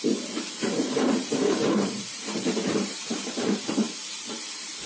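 Cubes of pork fat (salo) sizzling steadily in a frying pan as their fat renders out for crackling, with irregular lower-pitched scrapes and taps over the sizzle.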